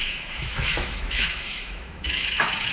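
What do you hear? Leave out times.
Bicycle rear freehub ticking as the bike coasts, heard in two spells, with a couple of light clicks.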